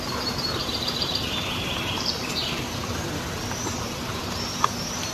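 Steady outdoor background rumble with small birds chirping now and then, and two short sharp clicks, one at the start and one about four and a half seconds in.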